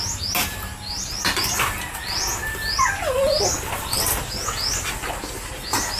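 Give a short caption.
Small birds chirping faintly: short, high, falling chirps repeated in quick pairs and threes. A few light clicks of cutlery on plates sound between them.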